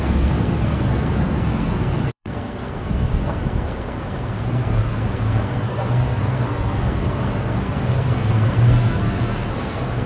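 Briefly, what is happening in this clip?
City street traffic: steady road noise.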